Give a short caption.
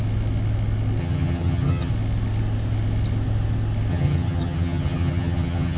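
A loud, steady low engine drone.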